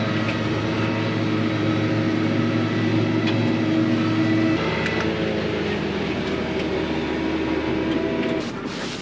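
Tractor engine running steadily under mowing load, heard from inside the cab. Its note drops about halfway, and the engine falls quieter shortly before the end.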